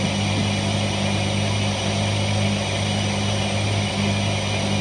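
2004 Jeep Liberty's 3.7-litre V6, warmed up, idling steadily at about 1,000 rpm with a steady low hum.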